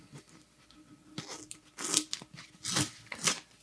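Blue tape being peeled and torn off a 16 oz beer can in a few short, crackly rips, starting after the first second or so.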